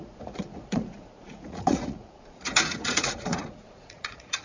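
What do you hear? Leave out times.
Loose metal car parts clinking, clattering and scraping against each other as they are rummaged through and lifted out of a cardboard box, with some rustling of the box.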